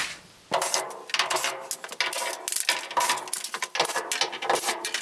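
Cordless drill-driver backing screws out of a bus's metal window frame. Starting about half a second in, the motor runs in bursts among metallic rattling and clinking.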